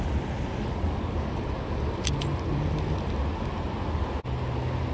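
Steady rush of fast water flowing through a rocky spillway, an even noise heaviest in the low end, briefly cut out about four and a half seconds in.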